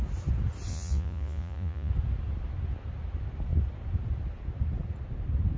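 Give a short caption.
Wind rumbling on the microphone, with scattered rustles and knocks from someone moving about and handling nylon hammock fabric and an inflatable sleeping pad.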